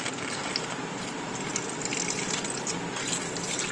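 Liquid marinade pouring into a plastic zip-top bag over raw beef, a steady splashing trickle.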